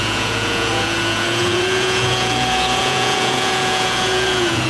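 Isuzu water tanker truck with its engine running while the roof-mounted water cannon shoots a high-pressure jet: a steady rushing hiss of water over the engine's hum.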